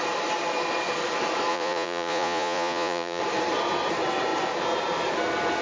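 Loaded tank cars of a freight oil train rolling past close by: a steady rolling rail noise with thin, steady high whining tones from the wheels on the rails.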